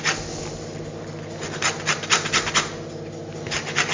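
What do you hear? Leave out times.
Lemon rind being grated on a fine rasp grater, in short runs of quick scratchy strokes with brief pauses between them.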